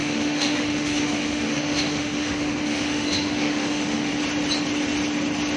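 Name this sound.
machine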